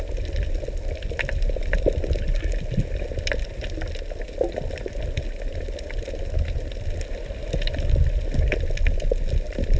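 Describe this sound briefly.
Muffled underwater water noise picked up by a submerged camera: a low rushing and sloshing of water with scattered faint clicks.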